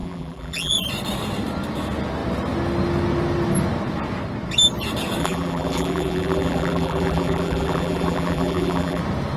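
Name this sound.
truck engine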